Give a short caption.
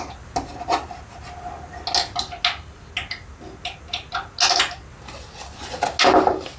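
Hands handling household items: scattered clicks, taps and rustling.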